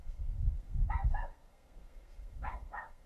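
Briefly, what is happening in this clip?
A dog barking in the background, about six short barks in twos and threes.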